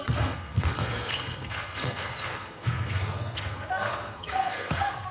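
A basketball being dribbled on a hardwood court, with irregular sharp bounces, over a low arena hum and faint voices on the court.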